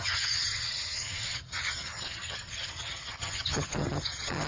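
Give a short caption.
Crankshaft grinding machine's abrasive wheel grinding a rotating crankshaft rod journal under coolant spray: a steady, even noise with a low machine hum.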